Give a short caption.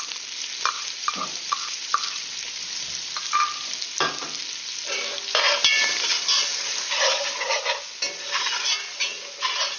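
Lobster tail pieces and chopped garlic sizzling in butter in a pot.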